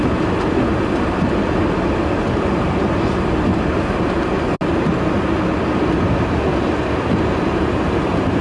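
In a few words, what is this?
wind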